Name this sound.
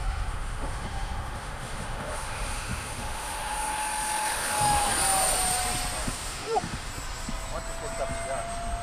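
electric ducted fan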